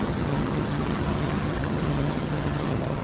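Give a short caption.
Spillway outflow rushing and churning as whitewater, a steady, even noise of moving water.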